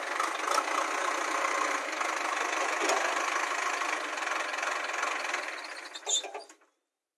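JCB 3DX backhoe loader's diesel engine running steadily, with a few light knocks. The sound fades and cuts off about six and a half seconds in.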